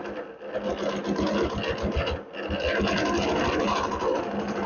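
Innova Classic 22-inch longarm quilting machine stitching, its needle running in rapid strokes while free-motion quilting feathers, with the stitching briefly dropping off twice.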